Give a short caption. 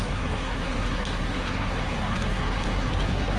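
Diesel engine of a Hoa Mai log truck loaded with acacia logs, running steadily as the truck creeps down a steep muddy dirt slope, with scattered sharp cracks and snaps throughout.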